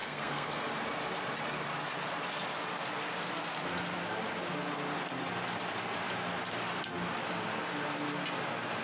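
Mushrooms frying in oil in pans on the stove, among them stuffed mushrooms: a steady sizzle with scattered crackles and pops.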